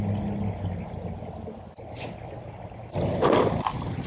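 Steady rushing, water-like noise, broken by a sharp plastic click about three and a half seconds in as a plastic tackle box of lures is handled.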